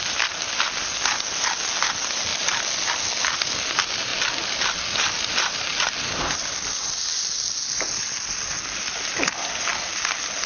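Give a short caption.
Smashburger patties and bacon frying on a hot Blackstone steel griddle: a steady sizzle with many sharp pops of spitting fat.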